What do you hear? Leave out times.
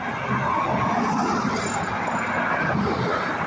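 Cars passing on a road: tyre noise and a low engine hum, building as a car approaches and goes by, with more traffic coming on behind it.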